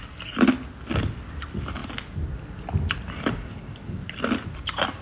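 Soft, irregular clicks and smacks close to a phone's microphone, a dozen or so spread unevenly through the quiet.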